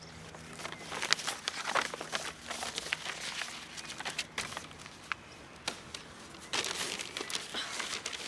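Stiff paper rustling and crinkling in irregular bursts as a large sheet is handled and folded, busiest about a second in and again near the end.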